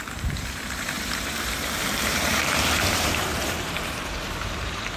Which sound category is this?
Sound effects > Vehicles